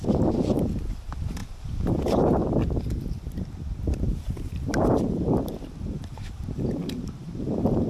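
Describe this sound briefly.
A tree climber's close, irregular rushing sounds of effort: clothing and hands rubbing and scraping on rough maple bark.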